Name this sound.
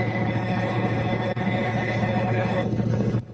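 truck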